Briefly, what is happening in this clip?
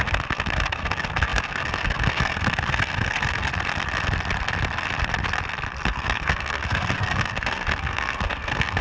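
Motorcycle riding at a steady pace, its engine running under steady wind and road noise on the camera's microphone.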